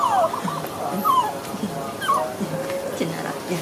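Baby macaque giving about three short, high whimpering squeals, each sliding down in pitch, in the first two and a half seconds.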